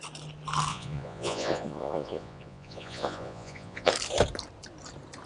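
Someone chewing a mouthful of parched sweet corn, with irregular faint crunches and the loudest crunch about three and a half seconds in.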